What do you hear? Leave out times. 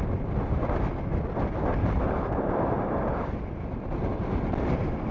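Storm-force wind buffeting the microphone, swelling and easing in gusts, over choppy lake waves washing onto a gravel shore.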